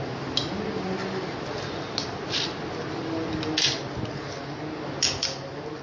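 Metal gear lever linkage parts and hand tools being handled: a handful of short, sharp clinks and clatters, the loudest about halfway through and two in quick succession near the end, over a steady low hum.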